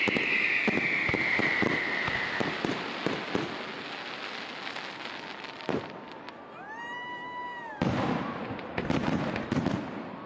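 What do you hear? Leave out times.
Fireworks going off: repeated bangs and dense crackling in loud waves.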